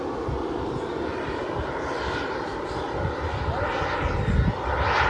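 Radio-controlled model airplane in flight: a steady motor drone that swells and bends in pitch a few times as the plane passes, with low rumbling growing near the end.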